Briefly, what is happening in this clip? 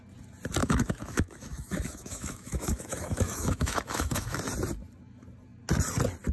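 A knife blade scraping and slicing along the packing tape of a cardboard box, with scattered small clicks.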